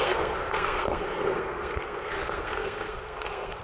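Skate blades scraping across the ice as the goalie pushes across the crease. A sharp knock of a hockey puck comes about a second in, with lighter clicks after it.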